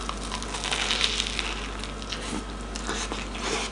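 Crunching as a bite is taken from a sandwich of crispy-coated fried chicken in pan-toasted milk bread, then chewing with a run of irregular crunches.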